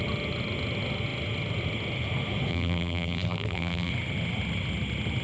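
Nighttime insect chorus, a steady high-pitched trill that does not change, over a low rumble of handling and wading, with a few faint clicks about halfway through.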